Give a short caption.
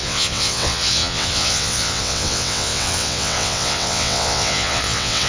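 Garden hose spraying water onto a golden retriever's wet coat and the deck below, a steady hiss of spray with small splashes.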